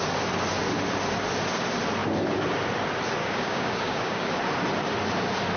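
A blackboard being wiped with a duster: a steady scrubbing rub across the board, with one brief louder knock about two seconds in.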